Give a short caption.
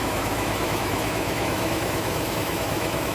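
Band sawmill's blade cutting lengthwise through a long, dry hardwood log: a loud, steady sawing noise over the running machine, without a break.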